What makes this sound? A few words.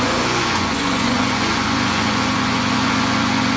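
lawn mower engine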